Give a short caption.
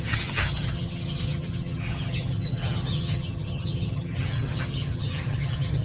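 Soft patter and scattered small clicks and rustles of a baby macaque climbing over clothing and a fabric hammock.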